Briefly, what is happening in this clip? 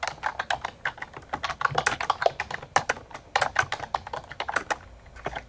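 Typing on a computer keyboard: runs of rapid keystrokes broken by brief pauses.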